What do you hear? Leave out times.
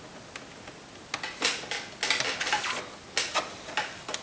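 A small screwdriver driving the screws that hold a laptop's replacement LCD panel into its lid.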